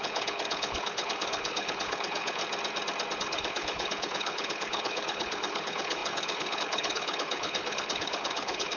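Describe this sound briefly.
Electric household sewing machine running at a steady speed, its needle stitching continuously along folded bias tape in a fast, even rhythm without a pause.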